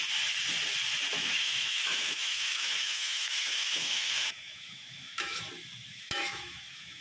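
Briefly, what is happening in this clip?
Sliced bitter gourd and chilli stir-frying in a steel wok.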